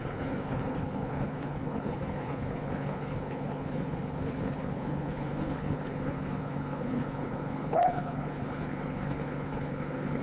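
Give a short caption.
Belgian Malinois barking at a decoy.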